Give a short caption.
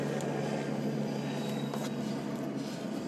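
BNSF coal train's hopper cars rolling past, heard from inside a car.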